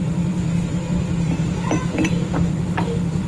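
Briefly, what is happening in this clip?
Metal parts clinking as a steel gear and splined shaft are fitted into an aluminium gearbox case.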